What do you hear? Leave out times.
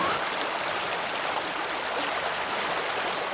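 Steady rush of river water flowing over rock.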